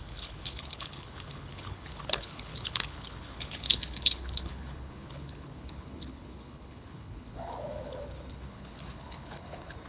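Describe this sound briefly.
Golden retriever eating dry kibble from a stainless steel bowl.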